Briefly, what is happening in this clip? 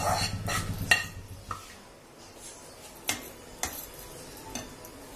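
Slotted steel spatula scraping and knocking against a kadhai while stirring gram flour roasting in oil, with irregular sharp clicks.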